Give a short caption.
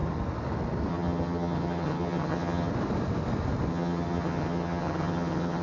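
Motorcycle riding at road speed: steady wind rush over the microphone with the engine running underneath.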